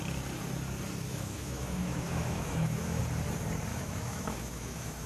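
Air compressor for a paint spray gun running steadily: a constant low motor hum with an even hiss above it.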